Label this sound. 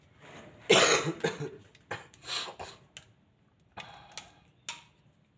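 cough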